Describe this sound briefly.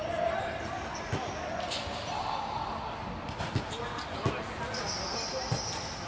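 Volleyballs being hit and bouncing on a gym floor in a large hall: a handful of sharp, irregularly spaced thumps under the chatter of players' voices.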